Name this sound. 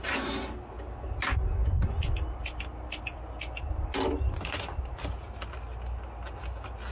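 sewing machine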